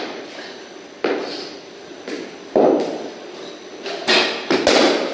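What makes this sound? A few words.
cricket bat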